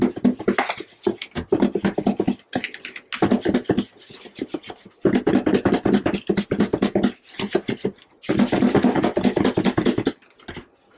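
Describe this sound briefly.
Raw shrimp being shaken in a lidded plastic bowl of flour, cornmeal and cornstarch to coat them in breading.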